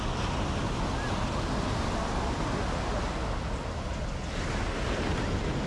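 Ocean surf washing onto the beach, a steady rush of waves that swells louder about four and a half seconds in, with wind rumbling on the microphone.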